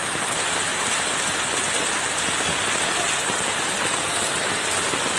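Heavy rain pouring down steadily onto a flooded street, an even hiss of rain on standing water.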